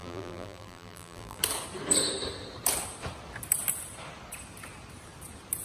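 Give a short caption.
Badminton rally.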